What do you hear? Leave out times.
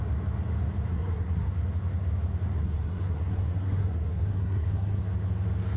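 Two GE diesel-electric locomotives, a Canadian Pacific AC4400CW with a 16-cylinder 7FDL and a Union Pacific ES44AC with a 12-cylinder GEVO, throttling up under load. A deep engine rumble grows steadily louder.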